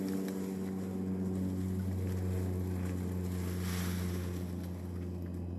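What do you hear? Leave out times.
An engine running steadily, its pitch sinking slowly.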